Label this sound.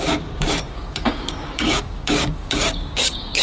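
file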